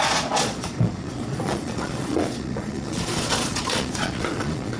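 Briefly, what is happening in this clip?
Cling film crinkling and a plastic mixing bowl being handled: scattered sharp clicks and crackles.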